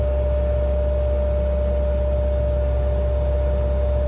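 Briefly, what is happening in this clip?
Towbarless aircraft tractor's engine running steadily, heard from inside its cab: a deep constant rumble with a steady whine over it.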